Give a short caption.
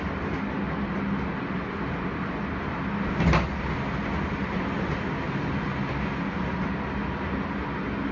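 Odakyu 2000 series electric train running at speed, heard inside the car: a steady running noise from the wheels and VVVF traction equipment.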